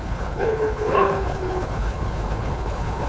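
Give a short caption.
Dogs howling in the distance, three long howls.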